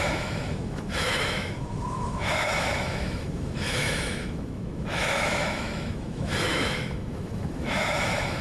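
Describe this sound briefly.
Deep, fast in-and-out breathing in an even rhythm: the power-breathing phase of a Wim Hof round. Beneath it is a steady low rumble of storm wind.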